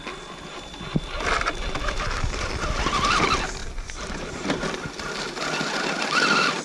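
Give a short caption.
Electric motor and gearbox of an Axial SCX10 RC rock crawler whining, rising and falling in pitch with the throttle, as its tyres crunch over gravel and rocks while it climbs.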